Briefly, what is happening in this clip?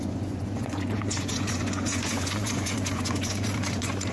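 Blesbok calf sucking milk from a bottle teat.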